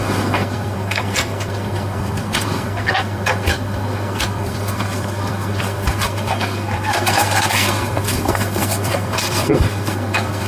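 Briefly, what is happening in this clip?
Blu-ray box-set packaging being handled: irregular clicks, taps and short sliding scrapes of the plastic disc tray, discs, booklet and cardboard box, a few knocks louder than the rest.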